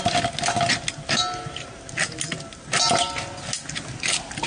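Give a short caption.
A curved iron chopping blade cutting a raw duck carcass into pieces through flesh and bone.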